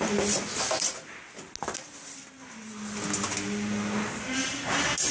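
Alpine automated truss saw machinery running: a steady motor hum with scattered mechanical clicks and clacks. It goes quieter for a moment about a second in, with two sharp clicks, then the hum comes back.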